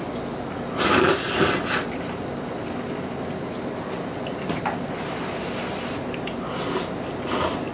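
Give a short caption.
Glass noodles being slurped from a bowl.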